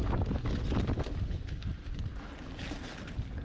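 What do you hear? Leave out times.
Mountain bike riding down a rough dirt trail: wind buffeting the rider-mounted camera's microphone over the rumble of knobby tyres on dirt, with frequent clicks and rattles from the bike over bumps.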